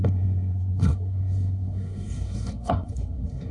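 Kitchen knife cutting an avocado on a cutting board: quiet scraping with a few sharp knocks, the loudest about two and a half seconds in.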